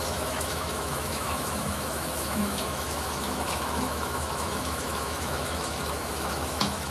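Shower running: water spraying from an overhead showerhead in a steady rush, with a short knock about six and a half seconds in. The sound fades out near the end.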